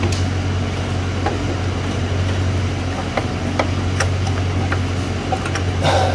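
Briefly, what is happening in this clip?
Light, irregular clicks and taps of a socket and a hand working at the ICP sensor deep in a Ford 6.0 Powerstroke diesel's engine valley.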